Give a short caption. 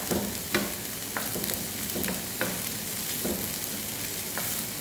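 Chopped onions sizzling in hot oil in a nonstick frying pan, with a steady hiss. A wooden spoon stirs them, scraping and knocking against the pan at irregular intervals.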